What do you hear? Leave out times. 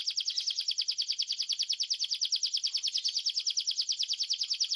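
Canary and cililin birdsong.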